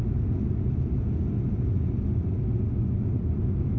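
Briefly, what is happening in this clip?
Airbus A350-900's Rolls-Royce Trent XWB engines at takeoff thrust, heard inside the cabin as a steady, low rumble during liftoff and the initial climb.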